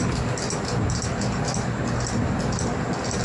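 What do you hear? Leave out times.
Several battery-powered robotic fish toys swimming in a plastic tub of water, their tail-wagging motors making a faint, rapid clicking rattle.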